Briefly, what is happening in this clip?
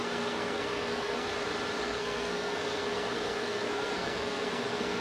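A fan running steadily: an even rushing noise with a constant hum that does not change.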